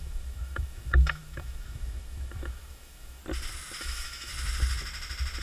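Two sharp knocks and several lighter clicks over a low rumble of movement, then a steady high buzzing hiss that sets in about three and a half seconds in.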